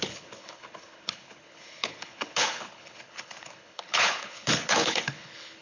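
Bottom cover of a Lenovo Yoga 530 laptop being pried off: scattered clicks as its plastic clips let go, then a cluster of louder clatters about four to five seconds in as the panel comes free.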